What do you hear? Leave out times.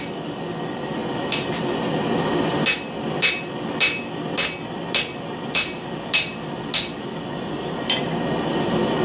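Hand hammer striking red-hot medium-high carbon steel on an anvil, forging an ax eye drift blank.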